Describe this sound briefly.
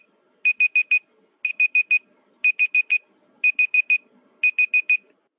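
Countdown timer's alarm beeping at zero.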